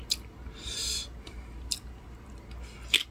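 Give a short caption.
A person chewing a mouthful of salt-pressed cucumber pickle side dish.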